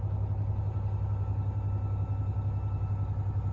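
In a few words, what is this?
truck engine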